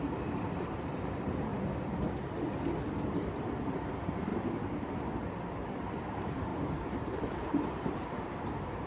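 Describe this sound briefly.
An EL18 electric locomotive hauling an SJ Nord passenger train past on departure.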